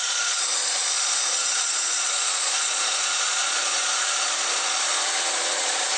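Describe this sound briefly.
Two sharp knocks as a thick plywood block is handled.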